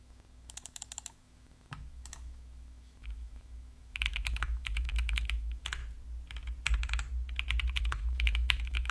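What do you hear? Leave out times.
Typing on a QK60 aluminium-top mechanical keyboard with stock Emogogo Hybrid Black switches, an FR4 plate with plate foam, TX stabilizers and DMK keycaps. A few separate key presses come first.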